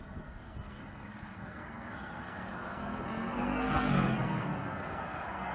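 Semi truck's diesel engine and tyres passing by, growing louder to a peak about three and a half seconds in, then fading.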